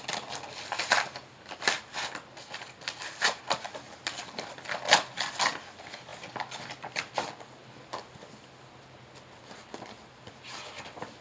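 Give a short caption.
Paper mail being torn open and handled: irregular crackling, rustling and ripping of paper.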